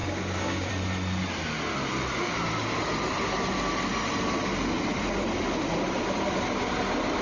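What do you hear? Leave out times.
Iarnród Éireann 22000 Class InterCity Railcar, a diesel multiple unit, moving past with its underfloor diesel engines running.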